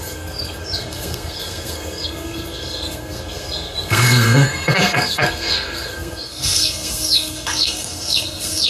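Chicks peeping: short, falling high chirps repeating two or three times a second, louder near the end. A few sharp knocks with a brief low sound about halfway through are the loudest thing.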